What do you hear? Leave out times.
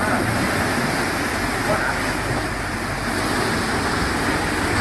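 Water rushing through a sluice gate, with the low steady running of a straw-laden wooden cargo boat's engine pushing against the current.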